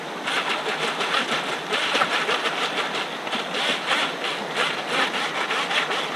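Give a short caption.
Shallow stream water running over pebbles: a steady, crackling babble.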